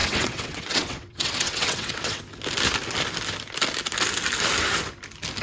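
Clear plastic packaging crinkling and rustling as it is handled and unwrapped, dense until about four and a half seconds in, then quieter.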